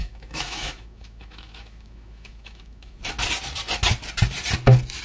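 Hot-wire-cut white foam wing cores rubbing and scraping against each other and against the hands as they are handled. There are a couple of short scrapes at first, then a denser run of scraping in the second half that ends with a thump.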